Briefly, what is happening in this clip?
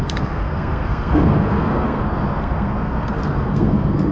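Steady rumble of road traffic on the bridge deck overhead, heard from underneath among the pilings.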